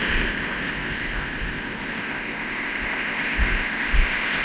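Ocean surf breaking and washing up the sand as a steady rushing wash. Wind buffets the microphone in a few short low thumps near the end.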